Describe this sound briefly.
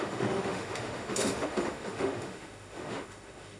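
Beko WMY 71483 LMB2 washing machine drum tumbling a load of dark laundry in water: sloshing and splashing with many small clicks, over a low motor hum.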